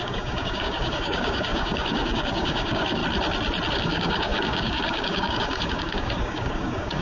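Colour pencil stick rubbed quickly back and forth over paper laid on a ridged plastic texture plate: a faint, scratchy rasp of rapid strokes, strongest through the middle.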